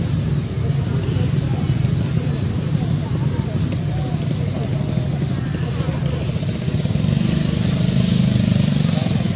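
Steady low motor rumble with faint voices in the background. It grows louder from about three-quarters of the way in.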